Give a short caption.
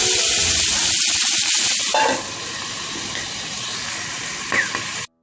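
Ivy gourd and onion slices sizzling in hot oil in a metal kadai, with a wooden spatula clicking against the pan as they are stirred.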